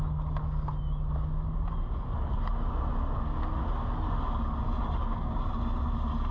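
Car engine and road noise heard from inside the cabin while driving. The engine hum steps up and rises a little about two seconds in, then holds steady, as the car speeds up.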